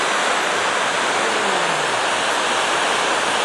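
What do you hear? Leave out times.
Steady rushing of water falling over a river waterfall.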